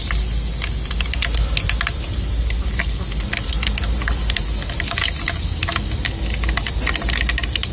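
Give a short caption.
Mustard and fenugreek seeds frying in hot oil in a pan: a steady sizzle with many small, irregular crackles.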